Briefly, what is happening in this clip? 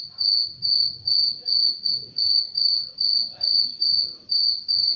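An insect chirping.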